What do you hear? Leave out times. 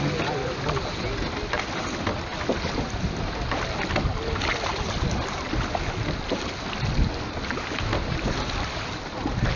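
Wind buffeting the microphone over water noise aboard a Venetian rowing boat under way.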